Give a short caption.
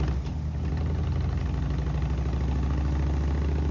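Harley-Davidson Dyna Street Bob V-twin running on a chassis dynamometer for a remap.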